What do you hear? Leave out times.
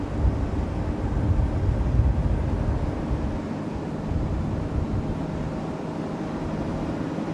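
A large engine running steadily with a low rumble and a steady hum.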